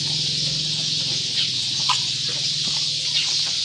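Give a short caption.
A goat eating chopped mango from a metal bowl: faint, scattered clicks of chewing and muzzle against the bowl over a steady high hiss and a low hum.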